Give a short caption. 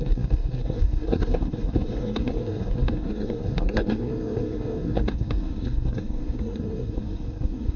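IAME X30 Junior single-cylinder two-stroke kart engine heard from on board, revs climbing and dropping through the corners.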